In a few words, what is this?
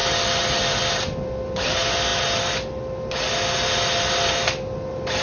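power tool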